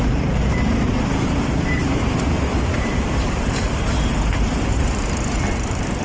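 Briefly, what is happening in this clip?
Steady low rumble of road traffic, with scattered faint clicks.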